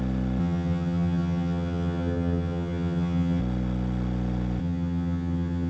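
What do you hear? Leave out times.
BMW R1250GS boxer-twin engine running on the move.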